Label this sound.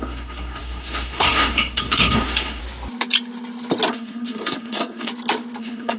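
dishes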